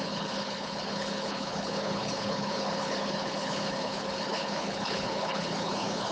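Caterpillar tracked excavator's diesel engine running steadily at idle, with a short clunk just after the start and a few faint clicks later.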